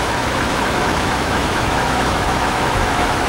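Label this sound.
bus engine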